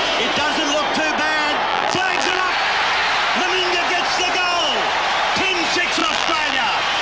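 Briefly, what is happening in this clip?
Large stadium crowd, a steady loud din of many voices shouting and chanting at once.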